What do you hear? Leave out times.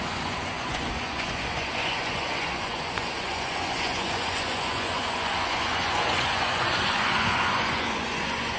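Model train locomotives running on the layout's track.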